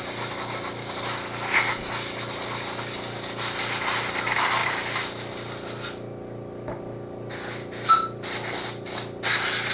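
Compressed-air blowgun blowing dust and debris off a chainsaw: one long continuous hiss of about six and a half seconds, then a run of short blasts. Under it an air compressor runs with a steady, slowly pulsing hum.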